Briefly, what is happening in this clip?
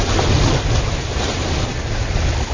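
Wind buffeting the microphone over the steady rush of a shallow stream flowing past.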